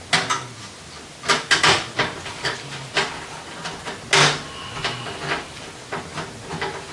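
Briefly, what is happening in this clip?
Scattered clicks, taps and knocks of a screwdriver and parts against a metal computer case as components are fitted inside it, irregular.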